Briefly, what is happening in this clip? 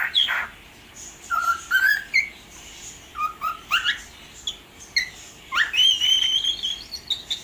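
Cockatiel singing: a long run of short whistled notes, many sliding sharply up or down in pitch, with a few longer rising whistles, in bursts separated by brief pauses.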